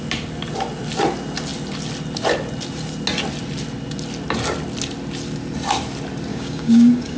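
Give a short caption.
Wooden spoon stirring shredded chicken frying in a ceramic-coated pan: a soft sizzle with occasional sharp knocks of the spoon against the pan.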